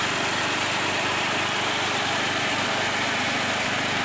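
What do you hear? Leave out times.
The engine of a 1991 Murry 12 hp riding lawn mower, with a rebuilt engine and carburetor, running steadily.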